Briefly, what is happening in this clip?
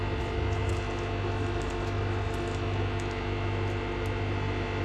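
Steady low electrical hum with several steady tones above it, gently wavering in strength, and a few faint light clicks now and then.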